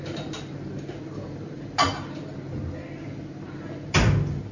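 Kitchen utensils knocking twice: a sharp clink about two seconds in and a heavier knock near the end, over a steady low hum.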